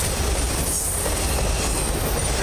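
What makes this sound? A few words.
freight train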